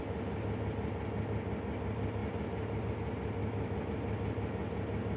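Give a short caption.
Diesel locomotive engine running with a steady, even hum.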